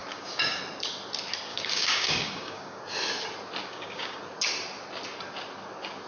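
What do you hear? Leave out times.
Close-up mouth sounds of braised chicken feet being chewed and sucked off the bone: scattered wet clicks and smacks.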